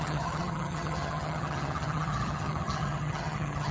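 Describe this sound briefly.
Hustler zero-turn riding mower's engine running steadily as the mower is driven.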